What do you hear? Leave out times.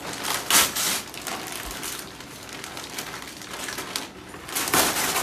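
Gift wrapping paper being torn and crumpled by two people unwrapping presents: continuous rustling and crinkling.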